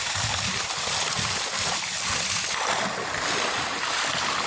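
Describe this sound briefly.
A heavy stream of water gushing from a pipe and splashing steadily into a large metal wok of raw goat meat while the meat is washed by hand.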